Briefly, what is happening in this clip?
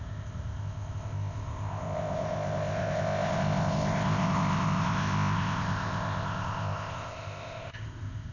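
Paramotor engine and propeller running as it passes low and close.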